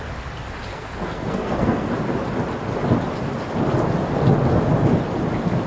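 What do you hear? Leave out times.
Steady rain falling through a thunderstorm, with rolling thunder.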